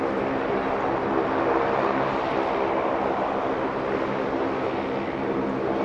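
Boeing 747-430's jet engines running steadily: an even rushing noise with a low, steady hum underneath, swelling slightly near the end.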